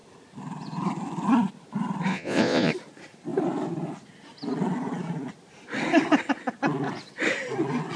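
Jack Russell terrier growling in repeated bursts while tugging on a raccoon-fur tug toy.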